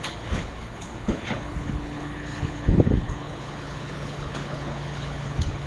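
A metal spoon clicking and scraping in a bowl of soup as a man eats, over a steady low hum that sets in after a second or so; one louder, duller knock about three seconds in.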